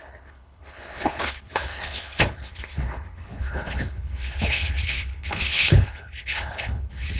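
Soft rustling and scattered light knocks of things being handled and moved about while tidying, over a low rumble.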